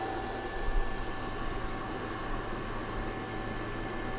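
ASMOKE AS300 pellet smoker's combustion fan running during the startup check, blowing air up through the fire pot while the igniter heats: a steady whir with a thin whine over it. A dull bump about a second in.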